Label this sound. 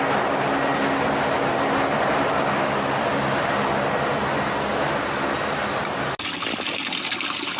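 fountain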